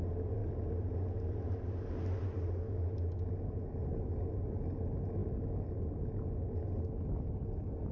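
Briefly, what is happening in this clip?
Wind and road noise on a bicycle-mounted action camera while riding: a steady loud rumble.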